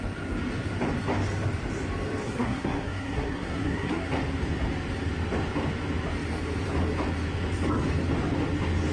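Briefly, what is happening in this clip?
Toyama Chihou Railway 14760 series electric train running, heard from inside the car. There is a steady low hum of motor and wheel noise with scattered rail-joint clicks.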